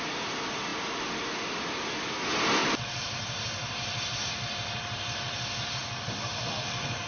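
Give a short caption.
Saddle-tank steam locomotives in steam.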